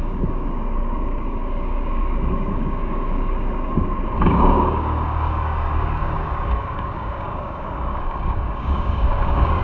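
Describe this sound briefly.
Motorcycle engine running at a low, steady level.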